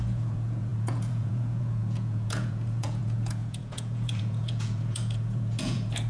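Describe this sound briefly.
Irregular sharp clicks and light taps of metal tweezers and a plastic spudger on the parts of a disassembled Samsung Galaxy A3 smartphone, over a steady low hum.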